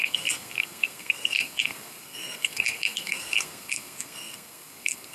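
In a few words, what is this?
fox cub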